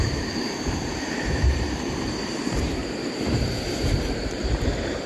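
Steady high chirring of crickets and other night insects over an even rushing hiss, with irregular low rumbles underneath.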